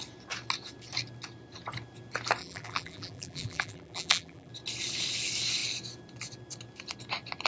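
Paper and a clear plastic sleeve handled on a table: faint crinkling and small clicks as an entry form is pushed down inside the sleeve, with a one-second sliding hiss about four and a half seconds in.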